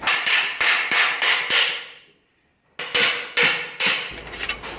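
Hammer blows on metal bicycle parts: six sharp, quick strikes about three a second, then, after a short break, three more.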